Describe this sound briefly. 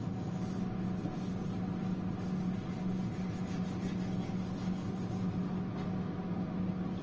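Hand scrubbing of a flat-top griddle's steel plate and edges to loosen baked-on residue: a continuous rough rubbing and rasping, stroke after stroke, over a steady low hum.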